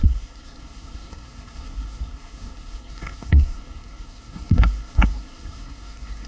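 Four dull knocks heard underwater, the loudest about three and a half seconds in and two more close together near the end, over a faint steady hiss.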